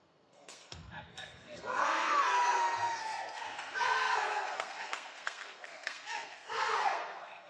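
A couple of sharp thuds from a sepak takraw ball being kicked, about half a second in. Then loud, rising shouts of celebration from the players as they win the rally.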